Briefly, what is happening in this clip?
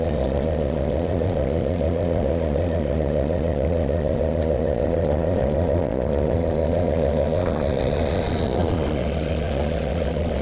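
Radio-controlled model plane's motor and propeller giving a steady, distant drone whose faint whine rises and falls in pitch with throttle changes, over low wind rumble.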